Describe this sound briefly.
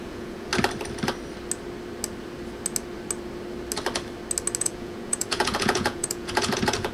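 Typing on a computer keyboard in irregular bursts of quick key clicks, over a steady faint hum.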